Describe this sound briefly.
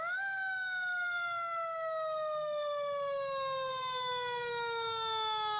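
Fire engine siren approaching.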